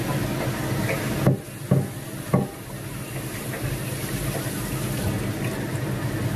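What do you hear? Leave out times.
Kitchen tap water running into a plastic container and over cookware being washed, with a few short clanks of pans. A steady low hum lies underneath.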